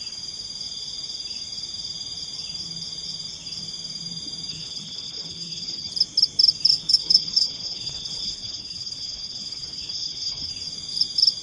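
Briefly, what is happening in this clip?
A night chorus of crickets and other insects.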